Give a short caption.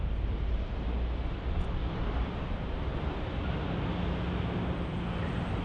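Finnair Airbus A319's twin jet engines running at high power as the airliner rolls along the runway.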